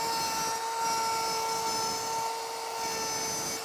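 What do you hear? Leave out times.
Porter-Cable plunge router running at full speed with a steady high whine as it cuts a circular groove in a small wooden workpiece.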